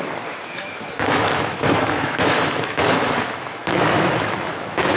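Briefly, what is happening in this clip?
Aerial fireworks shells bursting in quick, irregular succession, each a sharp bang with a rolling echo behind it.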